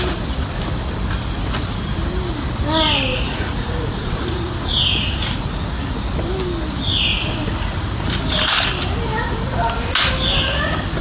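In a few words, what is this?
rifle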